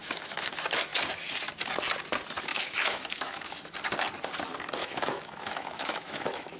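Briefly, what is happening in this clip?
Cardboard and plastic packaging of a Magic: The Gathering Commander deck being opened by hand and its wrapped contents pulled out, crinkling and rustling in a dense run of irregular crackles.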